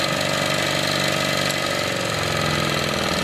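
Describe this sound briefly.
Wilesco D24 model steam engine running at speed, belt-driving a stepper motor used as a generator.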